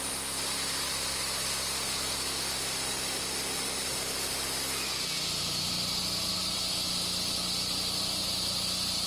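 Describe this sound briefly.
Wood-Mizer LT40 portable band sawmill running, its engine driving the band blade through a cherry cant.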